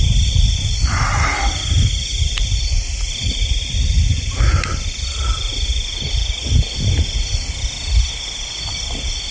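Wind gusting against the microphone in uneven low rumbles, over a steady high chirring of night insects. There are a couple of sharp clicks, one about two and a half seconds in and one about four and a half seconds in.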